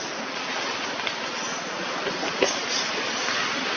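Forest ambience: a steady hiss with short, high, whistled bird calls at the start and again a little past halfway, and a couple of brief sharp clicks.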